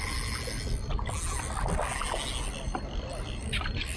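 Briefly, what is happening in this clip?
Small sea waves washing and lapping against shoreline rocks, coming in several surges of hiss over a low steady rumble, with a few small clicks.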